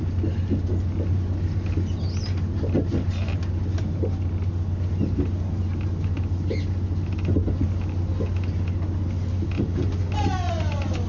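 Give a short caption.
Diesel limited express train pulling away.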